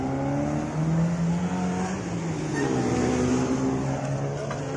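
Road traffic at a junction: vehicle engines running and pulling away, their pitch rising and falling as a motorcycle and a small truck pass close by, over a steady hiss of tyre and road noise.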